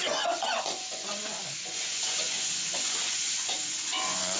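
Fried rice sizzling in a wok over a gas flame while metal spatulas stir and scrape it against the pan, with a burst of clattering scrapes in the first second.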